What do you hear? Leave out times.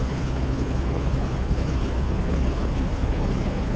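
Steady low rumble and hiss of background noise inside a large aircraft hangar, with a faint low hum and no distinct events.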